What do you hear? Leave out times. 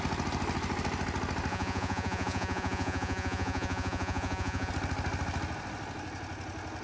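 VST Shakti 130 DI power tiller's single-cylinder diesel engine running steadily with an even chugging beat.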